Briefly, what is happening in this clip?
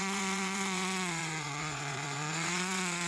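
Traxxas TRX 3.3 nitro two-stroke engine running rough, its pitch surging up and down again and again as it struggles to hold an idle.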